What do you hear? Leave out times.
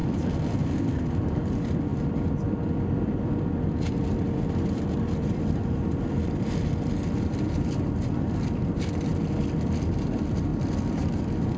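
Steady cabin noise inside an Airbus A320-214 on final approach with flaps extended: a low, even rush of airflow over the fuselage mixed with the hum of its CFM56-5B engines.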